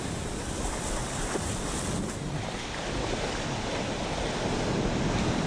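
Surf breaking and washing up the beach, a steady rush of water with wind buffeting the microphone, swelling a little near the end.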